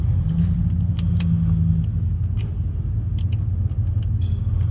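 A few light, sharp clicks and taps as a crankshaft position sensor and its small mounting nut are handled and fitted at the engine block, over a steady low hum.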